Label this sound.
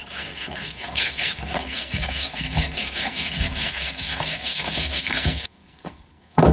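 scrubbing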